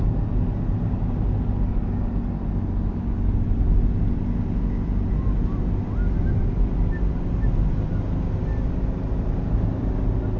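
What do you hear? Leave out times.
Car engine and road noise heard from inside the cabin while driving.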